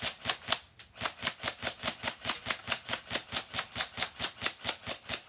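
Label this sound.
airsoft gun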